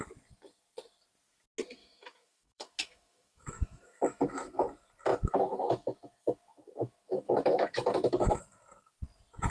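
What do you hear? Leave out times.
A stick knocking and scraping inside an EazyPod pond filter drum, with irregular bursts of water sloshing and gurgling as the last dirty water swirls out through the drain. Scattered sharp taps throughout.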